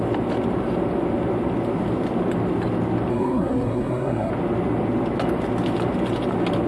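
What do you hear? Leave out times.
Car driving steadily on an open road, its engine and tyre noise heard from inside the cabin as an even drone.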